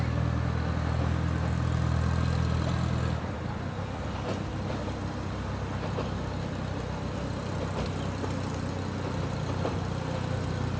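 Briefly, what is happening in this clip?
Diesel engine of a small 15-inch gauge permanent-way locomotive running steadily as it hauls a van along the track.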